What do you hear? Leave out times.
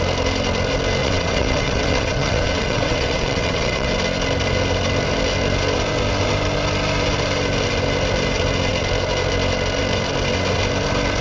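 Briggs & Stratton LO206 four-stroke single-cylinder kart engine running flat out under race load, recorded onboard.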